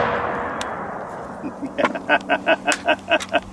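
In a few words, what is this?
rifle shot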